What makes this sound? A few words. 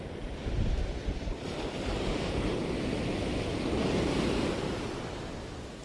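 ocean waves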